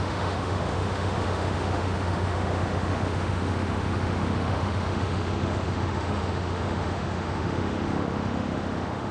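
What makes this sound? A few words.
airplane engine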